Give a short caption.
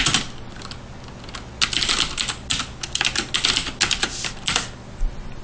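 Typing on a computer keyboard, with quick keystrokes in two bursts.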